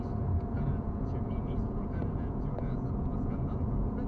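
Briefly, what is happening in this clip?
Moving car heard from inside the cabin: a steady low rumble of tyres and engine on the road.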